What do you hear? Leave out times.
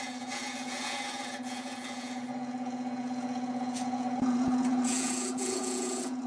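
A hand-held turning chisel scrapes and cuts a spinning glued-up vase of different-coloured woods on a Burt wood lathe, over the steady hum of the lathe motor.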